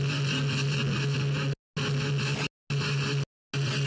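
Loud, steady distorted drone from a live metal band's amplified electric guitars, holding one low pitch. In the second half it cuts out abruptly to dead silence three times and comes back, as dropouts in the recording.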